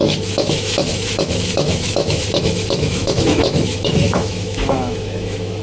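Shredded vegetables stir-frying in a wok over a gas burner. The wok is tossed with a rhythmic metal knocking about two and a half times a second, over sizzling oil and a steady hum from the range. The knocking stops about four and a half seconds in.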